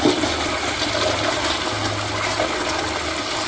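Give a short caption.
Vintage Crane commercial toilet with a flushometer valve flushing.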